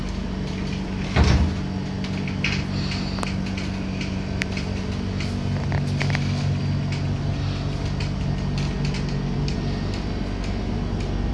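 A steady low hum with scattered small clicks and knocks, and one louder thump about a second in.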